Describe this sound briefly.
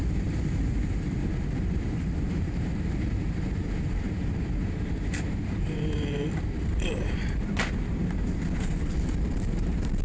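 Cabin noise of an Airbus A320-family airliner landing: a loud, steady low roar of engines and rushing air.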